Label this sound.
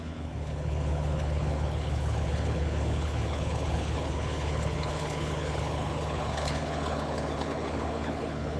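tractor engine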